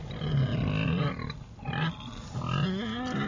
Pig Grunt 04
A pig grunts at another pig (or creature) in annoyance.
nature, animals, annoyed, farm, creature